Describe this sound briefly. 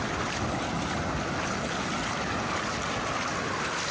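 Ocean surf rushing steadily, with wind buffeting the microphone in irregular gusts.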